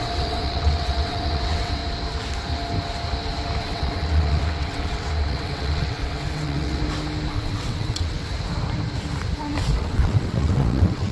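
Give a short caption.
Wind rumbling on the microphone over a steady mechanical drone made of several held tones.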